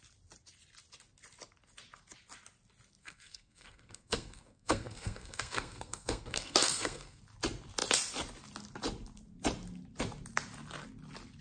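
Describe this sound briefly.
Fluffy slime studded with small beads being squeezed, folded and stretched by hand.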